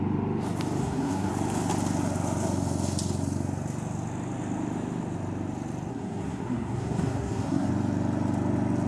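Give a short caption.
Gasoline walk-behind lawn mower's small engine running steadily while cutting grass, with slight dips in level and pitch as it works.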